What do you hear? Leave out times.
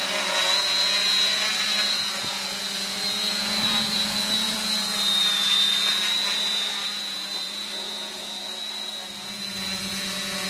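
Hexacopter's six electric motors and propellers running steadily in flight, a constant high whine over a lower hum, the level swelling and easing a little as it manoeuvres.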